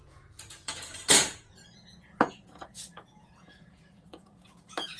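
A few sharp separate clicks and knocks as small steel parts are handled against a hardwood fence and the sled base: a drill bit is fitted into a hole in the fence. The loudest knock comes about one and a half seconds in.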